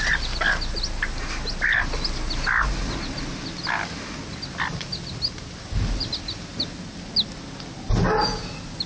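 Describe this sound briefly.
Bantam broody hen clucking in short, repeated calls while her small chicks peep in thin, high cheeps.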